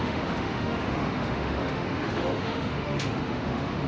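Steady city street noise of road traffic, with a single short click about three seconds in.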